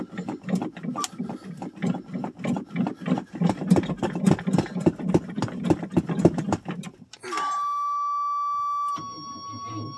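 Starter cranking the 1985 Chevrolet Suburban's engine in a rapid, uneven rhythm on weak batteries for about eight seconds without it catching. The cranking then stops suddenly and the dash warning buzzer sounds in a steady high tone.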